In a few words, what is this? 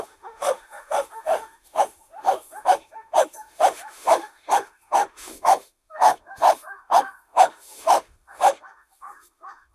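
dog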